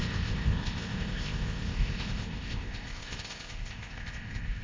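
Compact tractor engine running steadily while driving a flail mower through nettles and undergrowth, with a rough crackling hiss of cut vegetation over the engine drone. The engine note shifts slightly about halfway through.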